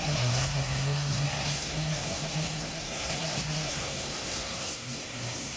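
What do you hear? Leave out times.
Super farm pulling tractor's modified diesel engine running flat out under load while dragging the weight-transfer sled.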